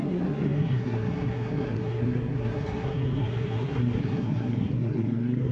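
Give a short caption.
Motorcycle engine running in slow stop-and-go traffic, its pitch rising and falling with the throttle.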